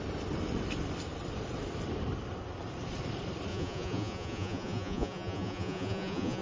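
Two-wheeler running at a steady pace, engine hum mixed with wind buffeting the microphone while riding on an unpaved road.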